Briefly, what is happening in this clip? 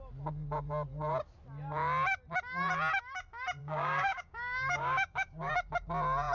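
Canada goose call blown by a hunter in quick runs of honks and clucks, calling to a pair of geese circling in.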